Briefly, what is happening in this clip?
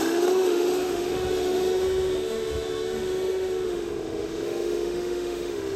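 Heng Long 1/16 RC Panzer IV tank driving through sand.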